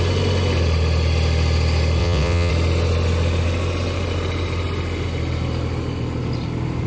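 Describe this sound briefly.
Kubota U15-3 mini excavator's diesel engine running under hydraulic load.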